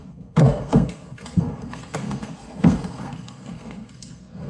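Hands handling a large taped cardboard box: a series of irregular knocks and rustles on the cardboard, the loudest about half a second in.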